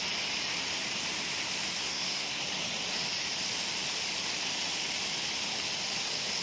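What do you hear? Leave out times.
Lake water overflowing a long stone weir and pouring down its rock face in broad, shallow sheets: a steady, loud rushing of falling water.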